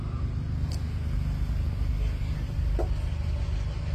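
Ford Model TT bus's four-cylinder engine running steadily with a low, pulsing rumble. Two sharp clicks or knocks come through, one about a second in and one near three seconds.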